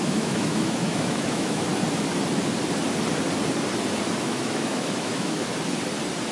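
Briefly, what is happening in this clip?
Waterfall water rushing over rocks, a steady, even noise with no breaks.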